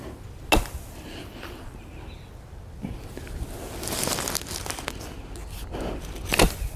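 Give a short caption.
Axe chopping branches off a fallen conifer: about half a dozen sharp, irregularly spaced strikes, with rustling and snapping of green needled branches in between.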